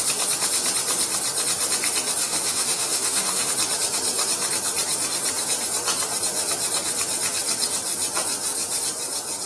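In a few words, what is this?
hand rubbing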